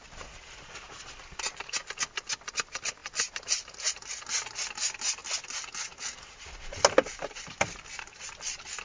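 Cloth wiping a car's plastic dashboard in quick, even rubbing strokes, about three a second. A few sharper, louder strokes come about six and a half to seven and a half seconds in.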